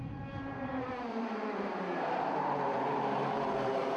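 Several two-stroke TKM racing kart engines running at speed, getting louder as they come nearer. Their pitch falls over the first couple of seconds, then holds steady.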